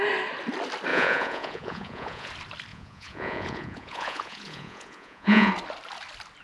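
Irregular splashing and sloshing of shallow water, with a short grunt about five and a half seconds in.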